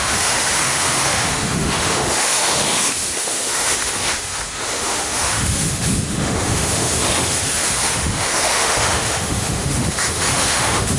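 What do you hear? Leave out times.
Wind rushing over the microphone of a camera worn by a skier going downhill.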